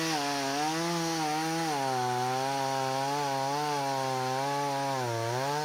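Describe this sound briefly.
Small 25 cc two-stroke pruning chainsaw at high revs, its pitch rising and falling as it labours through a log.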